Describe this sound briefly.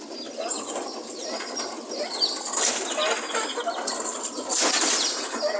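Quails in wire cages rustling and flapping their wings.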